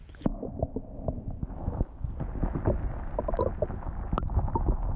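River water heard from below the surface as a Murray cod is released beside a kayak: a muffled low rumble of moving water with many small pops and clicks. It turns muffled about half a second in, as the sound goes underwater.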